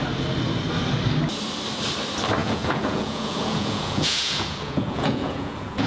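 The Panoz LMP07's Mugen Honda MF408S 4.0-litre naturally aspirated V8 idling, its pitch shifting about a second in and again near the end, with short bursts of hissing.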